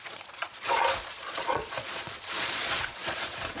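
Rustling and crinkling of artificial flowers and a fabric ribbon bow being handled and pushed into place, with a sharp tap about a second in.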